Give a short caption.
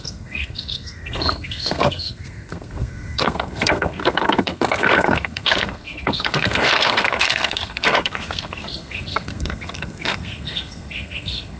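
Small birds chirping.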